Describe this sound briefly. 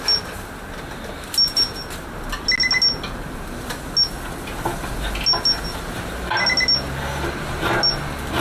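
Metal clanks and scrapes of S-hooks and hanging rods against the steel drum of a Pit Barrel smoker as the hung chickens are lifted out, with a handful of separate sharp knocks.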